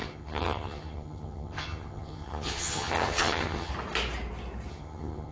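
Pages of a hardcover picture book being handled and turned: a series of soft papery swishes and rustles, the loudest cluster about two and a half seconds in.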